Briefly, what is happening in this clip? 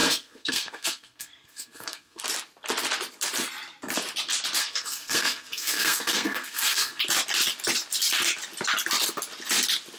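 Packing tape being torn and peeled off a cardboard box, with scissors cutting at the tape and the box being handled.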